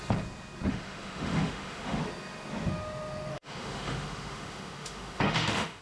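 A welded steel pot knocking and scraping as it is turned over and set down on a wooden workbench, several separate knocks. Near the end, a louder clatter of flat steel bars being picked up and handled.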